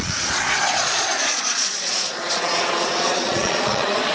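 Turbine engines of a radio-control model jet running at take-off power: a steady jet roar with a high turbine whine. Its pitch dips and rises again as the jet climbs out past the listener.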